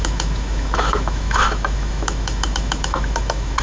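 Mouse-button clicks on a Logitech Portable TrackMan trackball: a few scattered clicks, then a quick run of about six clicks a second in the second half.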